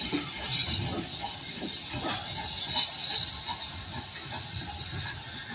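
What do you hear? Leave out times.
Steam locomotive Austin No. 1 hauling a short goods train away, with steam hissing and the wagons' wheels knocking and clanking on the rails, slowly getting quieter as it draws off.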